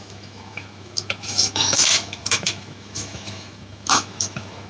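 Thick wet banana batter being poured from one bowl into a glass bowl of whole wheat flour: scattered soft plops and light clicks, the loudest about two seconds in and again about four seconds in.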